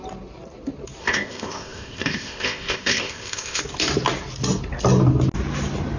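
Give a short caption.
Water poured from a plastic bottle onto garri in a bowl, with scattered small clicks and knocks.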